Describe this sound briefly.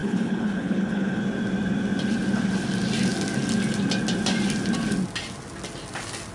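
Commercial gas wok stove running with a steady hum while water boils in the wok and a bamboo wok brush swishes through it in two swells.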